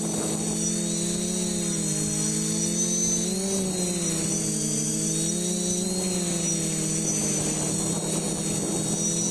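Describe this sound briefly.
Brushless motors and propellers of a TBS FPV quadcopter in flight, heard from its onboard GoPro.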